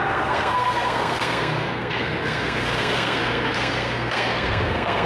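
Ice hockey arena noise: a steady din of crowd and rink sound with several sharp knocks of sticks, puck and boards, and one low thud near the end.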